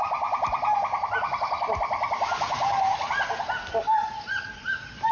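Gibbon calls: a fast trill of hooting notes, about ten a second, slowly dropping in pitch and dying away about three seconds in, then separate short rising whoops about every half second.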